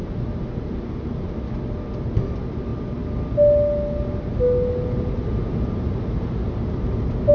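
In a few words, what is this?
seat-belt chime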